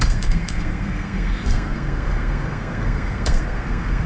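Computer keyboard being typed on: a handful of separate keystrokes, spread unevenly over a few seconds, with the sharpest one about three and a half seconds in.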